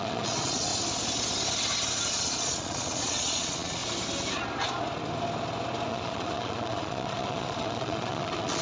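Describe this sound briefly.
Homemade circular saw bench ripping a lamtoro (leucaena) log into boards.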